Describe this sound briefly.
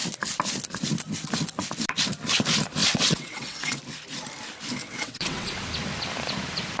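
Stone pestle pounding spices on a wooden block.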